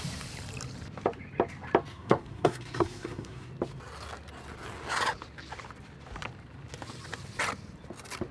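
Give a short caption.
A knife cutting and trimming fresh banana leaves on a wooden tabletop.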